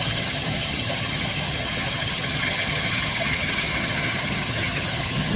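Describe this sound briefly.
Tiered fountain's water falling and splashing into its tiled basin, a steady rushing and trickling.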